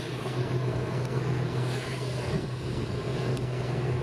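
Steam tank locomotive 4160 taking on water from a water tower's hose: a steady rushing of water into the tank with a low hum under it.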